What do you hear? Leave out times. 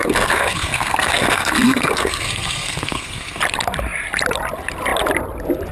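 River current splashing and gurgling over an action camera that sits half-submerged at the waterline, heard muffled when the housing is under water.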